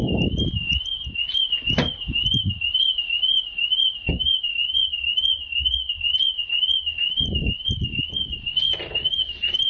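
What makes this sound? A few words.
car alarm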